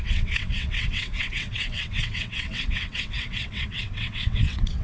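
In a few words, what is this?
scratching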